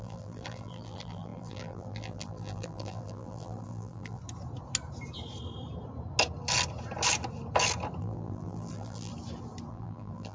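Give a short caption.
Hand tools clinking on metal under the hood during starter work.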